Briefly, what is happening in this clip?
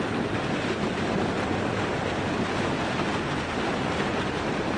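Steady rushing and splashing of churning open water breaking white along the edge of lake ice.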